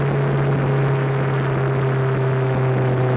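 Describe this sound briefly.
Exhaust of a Dodge Aries with a turbocharged Shelby Z four-cylinder, heard from a microphone under the car at the trailer hitch while driving.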